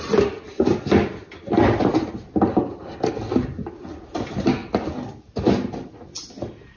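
Cardboard jigsaw puzzle box and lid being handled and set down on a wooden table, with a scattered clatter of puzzle pieces: a string of irregular knocks and rustles, loudest about one and a half seconds in.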